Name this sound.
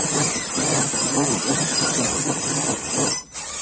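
RC car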